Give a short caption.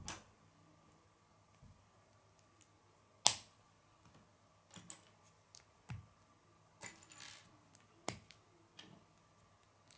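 Hard plastic K'nex connectors and rods clicking and snapping together as they are assembled by hand.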